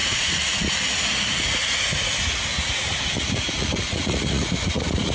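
Steady low rumble of road traffic and stopped trucks, with irregular low thuds on the microphone that grow denser and louder from about three seconds in.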